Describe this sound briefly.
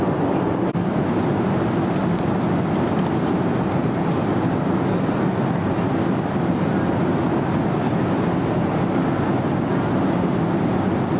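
Steady low rushing drone of an airliner cabin, the noise of the jet's engines and air system.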